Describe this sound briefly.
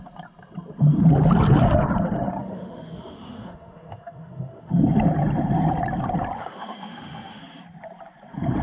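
Scuba diver breathing through a regulator underwater: a hiss on each inhale.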